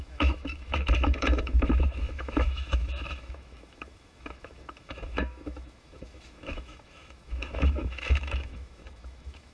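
Handling noise on a rifle-mounted action camera: scraping and rustling, with sharp clicks, about four of them in the first half, over a low rumble.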